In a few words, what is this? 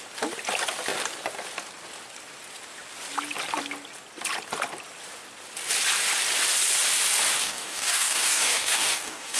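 water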